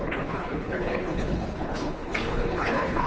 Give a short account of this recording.
The wonderful reverberant interior spaces of the Childrens Museum. Recorded with a Mix Pre 6 II with 2 Sennheiser MKH 8020s